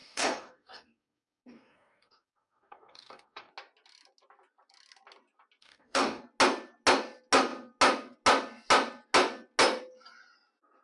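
Hammer blows ringing on the old steel steering linkage of a 1985 GMC Sierra, knocking a tapered tie-rod stud loose: a few strikes at the start, quieter clicking of hand tools, then a steady run of nine sharp, ringing blows about two a second.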